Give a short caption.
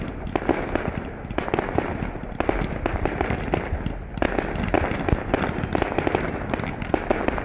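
Ground-launched consumer fireworks cakes firing: a dense, continuous stream of pops and crackles, with an occasional heavier bang.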